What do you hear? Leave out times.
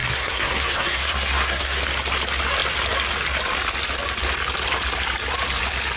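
Water trickling and pouring steadily into a small pond.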